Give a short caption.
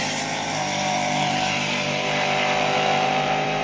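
Two drag cars, one a Fox-body Ford Mustang, rumbling at the starting line.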